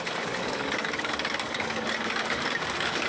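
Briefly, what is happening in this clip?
M113 tracked armoured personnel carrier driving past at close range.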